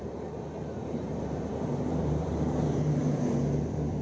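Double-decker express train running through the station on the adjacent track: a steady rumble of coaches and wheels on rail. A low droning hum swells to its loudest about three seconds in and eases off as the end of the train goes by.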